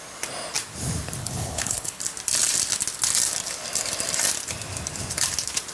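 A foil trading-card pack wrapper being torn open and crinkled in the hands: a run of sharp crackles, thickest about two and a half to three and a half seconds in.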